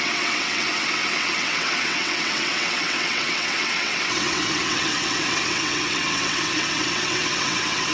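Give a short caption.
Band saw resaw running steadily while ripping a board of yellow resin wood, an even, loud sawing noise.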